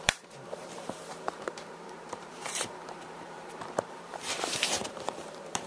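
Plastic Blu-ray cases being handled, making a series of sharp clicks and taps, with brief rustling about two and a half seconds in and again around four and a half seconds in.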